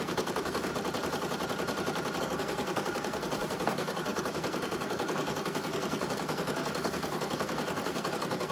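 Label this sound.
embroidery machine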